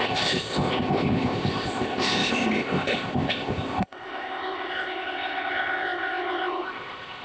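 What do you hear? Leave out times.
Indian Railways train passing at speed: a short horn blast that drops in pitch as it goes by.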